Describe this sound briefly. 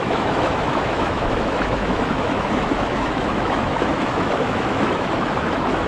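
Rushing river water, a steady even flow.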